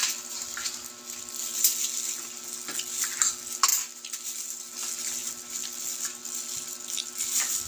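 A person eating chicken curry up close: chewing and mouth noises with scattered light clicks and taps, over a steady background hum.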